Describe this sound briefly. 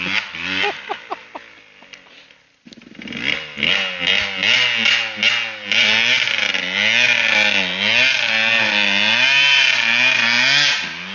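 Enduro motorcycle engine running steadily at idle.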